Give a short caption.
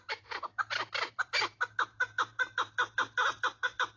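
Male chukar partridge giving its rallying call: long runs of rapid, repeated chuk notes.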